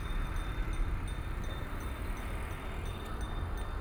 Garden Harbor Road, Shanghai - The sound of the bell
The sound of the bell, Riding a bicycle recycling garbage bells, Binaural recording, Zoom H6+ Soundman OKM II
Huangpu, Shanghai, China